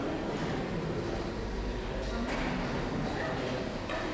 hotel carlton hall dentrée
enregisté sur ares bb le 13 fevrier 2010